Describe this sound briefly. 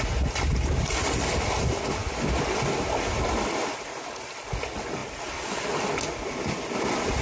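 Asian elephant splashing and wallowing in a muddy pond, water sloshing and surging unevenly.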